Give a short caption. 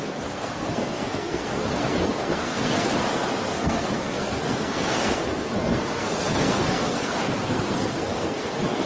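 Wind buffeting the microphone over choppy sea waves washing against the shore: a steady rushing noise with a few louder gusts.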